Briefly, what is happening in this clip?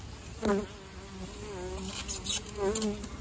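Honeybees buzzing in flight close by, the hum wavering in pitch as they pass.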